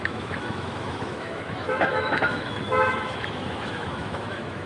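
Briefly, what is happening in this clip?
Steady city street traffic noise from passing cars and motorbikes.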